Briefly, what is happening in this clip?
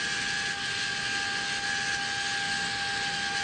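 Kollsman true airspeed indicator's AC servo motor and gear train running as it drives the knots counter upward, following a synchro transmitter turned by hand: a steady whine over a light hiss.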